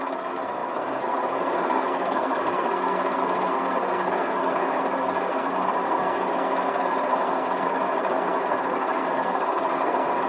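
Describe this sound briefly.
A machine running steadily with an even, fast mechanical clatter and hum.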